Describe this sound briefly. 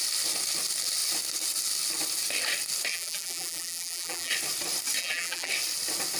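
Chopped shallots sizzling in hot sesame oil in a clay pot. A perforated steel ladle scrapes and clinks against the pot several times as they are stirred.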